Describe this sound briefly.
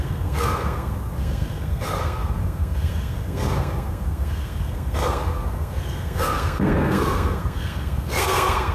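A man breathing hard from exertion during a continuous, no-rest kettlebell set.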